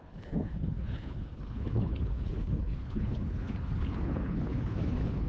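Wind buffeting the microphone over small waves sloshing and splashing against a river wall, a steady rushing noise that grows a little louder about one and a half seconds in.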